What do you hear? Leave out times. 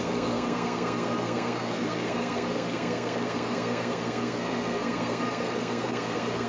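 Outdoor central air-conditioner condensing units, among them a Goodman GSX14, running: a steady rush of air from the condenser fan over a low compressor hum.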